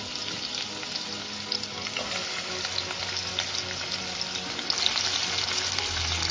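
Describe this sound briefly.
Sliced onions sizzling as they hit hot oil in an aluminium pot.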